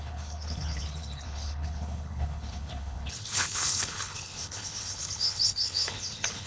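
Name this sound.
plastic bag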